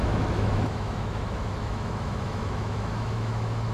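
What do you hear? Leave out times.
Cessna 150's Continental O-200 four-cylinder engine and propeller droning steadily, heard from inside the cockpit.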